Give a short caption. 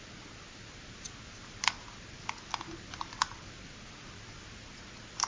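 Light, scattered clicks and taps of the hard plastic pieces of a ThinkFun Circuit Maze game being handled.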